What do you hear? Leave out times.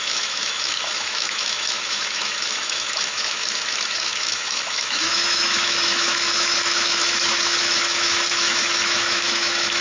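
Cordless drill spinning a sprocket that runs a wet motorcycle chain through a bucket of soapy water.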